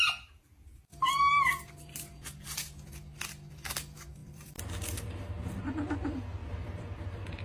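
Kitten meowing: a short call right at the start, then a longer, rising-and-falling meow about a second in. Faint scattered clicks follow.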